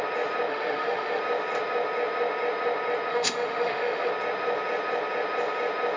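Model train running on O-gauge three-rail track out of view: a steady hum with wheel and rail noise, and a single sharp click about three seconds in.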